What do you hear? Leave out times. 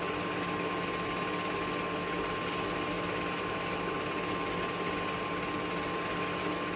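Film projector running: a steady mechanical whirr and clatter with a constant hum.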